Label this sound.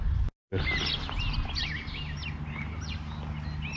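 bird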